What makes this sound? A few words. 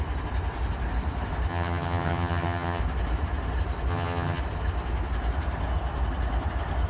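locomotive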